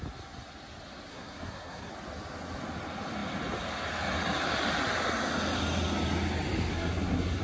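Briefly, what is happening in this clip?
Class 150 diesel multiple unit running past the platform.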